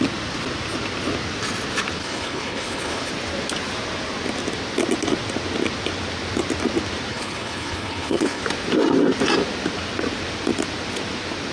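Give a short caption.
Handling noises from cables, plugs and a plastic toolbox power-station box being worked on: scattered clicks, scrapes and rustling.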